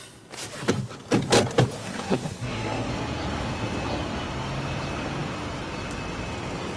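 Car doors opening and slamming shut, a handful of sharp knocks in quick succession, followed by a steady background hiss.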